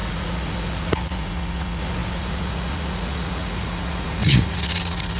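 Two quick mouse clicks about a second in, and a short soft knock at about four and a half seconds, over a faint steady electrical hum on a quiet call line.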